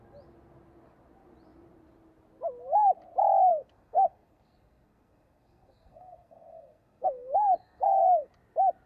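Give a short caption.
Spotted dove cooing.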